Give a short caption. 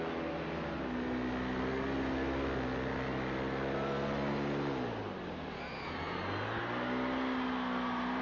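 Paramotor engine and propeller running in flight.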